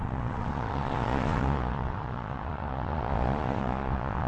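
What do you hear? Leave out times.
A line of cars driving past one after another.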